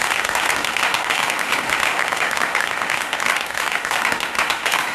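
Audience applause, many hands clapping at once; it swells quickly at the start and then holds at an even level.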